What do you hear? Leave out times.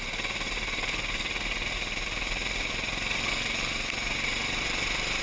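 Racing kart engine running hard, heard from the kart's own onboard camera, over the hiss of water on a wet track. It swells briefly a few times.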